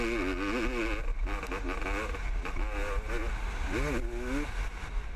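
Onboard sound of a 1996 Honda CR500's single-cylinder two-stroke engine at race pace, its revs swinging up and down over and over with the throttle, over a steady low rumble of wind buffeting the helmet camera.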